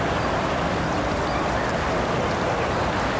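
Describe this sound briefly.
Steady outdoor background noise by the river.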